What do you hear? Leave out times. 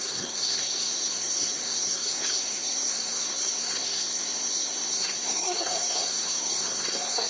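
Night insect chorus: a steady, high-pitched trilling of crickets and similar insects, with faint scattered ticks and rustles over it.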